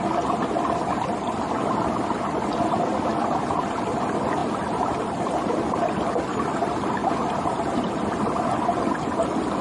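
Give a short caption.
Brook water running under winter ice: a steady flow of water with constant small trickles, no single event standing out.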